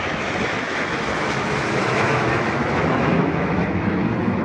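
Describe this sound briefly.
Four Blue Angels F/A-18 Hornet jets flying over in tight formation.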